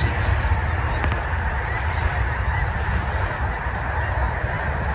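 A large flock of snow geese calling together, a dense, continuous din of overlapping honks, with wind rumbling on the microphone.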